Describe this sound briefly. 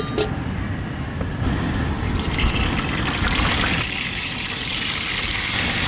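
Wind buffeting the microphone with a steady low rumble.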